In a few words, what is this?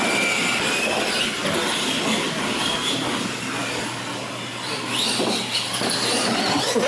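RC monster truck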